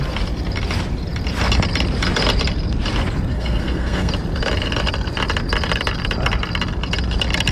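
Spinning reel being cranked steadily to wind in a hooked fish, its faint rapid ticking under a loud, steady rushing rumble.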